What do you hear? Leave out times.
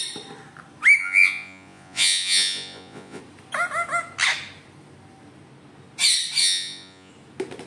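Rose-ringed (Indian ringneck) parakeet giving about fifteen loud, high, short calls, some single and some in quick pairs or runs.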